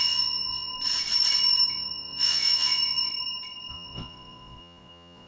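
Altar bells (Sanctus bells) rung three times, about a second and a half apart, each shake a bright jingling whose ringing dies away over a couple of seconds; rung for the elevation of the chalice at the consecration.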